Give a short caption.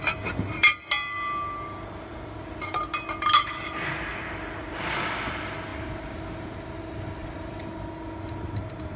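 125-ton, 4-metre CNC hydraulic press brake bending steel plate: the hydraulic power unit hums steadily.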